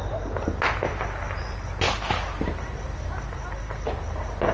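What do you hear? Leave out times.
Fireworks and firecrackers going off at a distance in irregular bangs and pops.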